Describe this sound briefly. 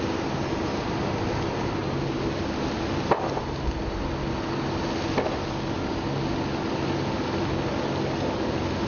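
Steady drone of fire-engine pumps running under the noise of a large blaze of burning pallets and buses. A few sharp pops stand out.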